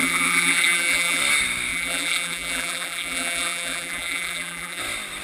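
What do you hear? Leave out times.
Suzuki RM-Z250's four-stroke single-cylinder engine revving up and down over and over as the motocross bike is ridden hard around a dirt track, heard close from a handlebar camera.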